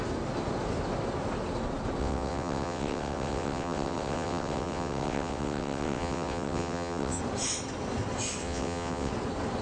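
Small diesel shunting locomotive heard from inside its cab, its engine running steadily with the rumble of the wheels on the track as it moves along. Two brief high-pitched sounds come near the end.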